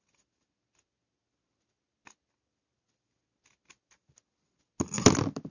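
Small scissors snipping a cotton pad, a few faint short clicks. About five seconds in comes a loud second of rubbing and knocking as the hand handles things right against the microphone.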